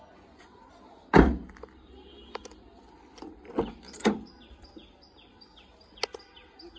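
A Nissan X-Trail's door thudding shut with one heavy thunk about one and a half seconds in, followed by two smaller knocks around four seconds in and light handling clicks. Birds chirp in quick falling notes near the end.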